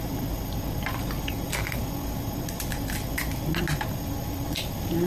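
Irregular small clicks and cracks of cooked crab being picked apart by hand and eaten: bits of shell snapping and the wet mouth sounds of chewing.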